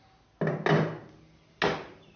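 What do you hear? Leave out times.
Metal clanks and knocks as a lathe saddle is set down and shifted on the lathe bed ways. There are several sharp strikes.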